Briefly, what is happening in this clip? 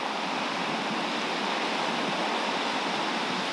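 Ocean surf washing steadily: an even, continuous hiss of breaking waves.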